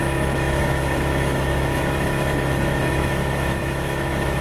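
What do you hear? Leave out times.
A 40 hp outboard motor running steadily at towing speed: a constant, even engine drone with a rush of water underneath.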